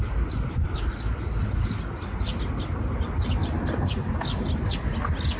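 Small birds chirping in short, quickly repeated notes, thicker from about halfway through, over a low rumble.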